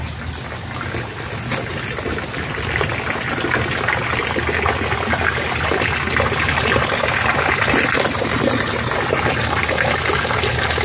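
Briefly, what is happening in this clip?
Water trickling and splashing into a small garden pond from a rock-edged water feature.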